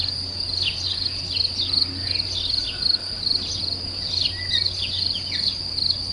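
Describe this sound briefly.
Cricket-like chirring in a steady high, pulsing trill, with many short bird chirps over it and a low hum underneath.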